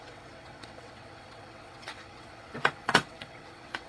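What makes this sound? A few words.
wire cutters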